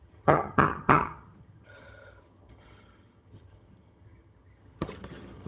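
Three quick knocks about a third of a second apart, each with a short ringing tail, then near quiet.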